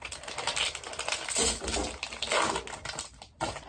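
Topps baseball card pack being handled: the wrapper crinkles in a few short bursts, with light clicks of cards being flicked through.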